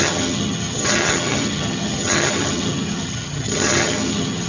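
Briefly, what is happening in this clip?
Honda single-cylinder four-stroke motorcycle engine revved through a newly made handmade racing exhaust.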